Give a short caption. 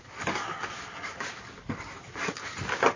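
Unpacking noise: irregular rustling, rubbing and light knocks as a foam model plane's fuselage is freed from masking tape and worked out of its molded foam packaging tray.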